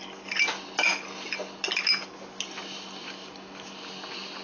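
Metal spoon clinking and scraping against a small glass bowl and dishes, a few sharp clinks in the first two seconds, the loudest about a second in, then only light handling.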